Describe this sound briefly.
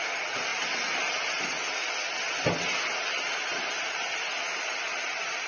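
Steady rushing hiss of a kitchen stove-top, with the occasional knock and scrape of a steel spoon stirring vegetables in an aluminium pressure cooker.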